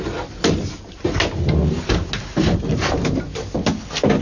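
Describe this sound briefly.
Large wooden painting panels being shifted and propped against one another and the wall, giving a string of irregular knocks, thuds and bangs.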